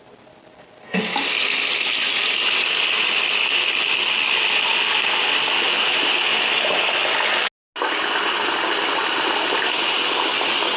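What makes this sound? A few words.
water tap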